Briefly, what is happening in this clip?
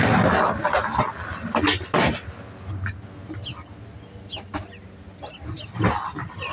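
Skateboard on a concrete sidewalk: wheels rolling and scattered board clicks.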